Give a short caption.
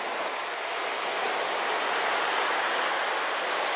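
Small waves washing on a shore.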